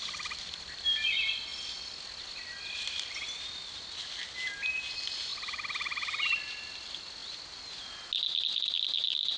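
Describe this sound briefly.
Evening bird calls, short varied notes over a faint steady high insect tone.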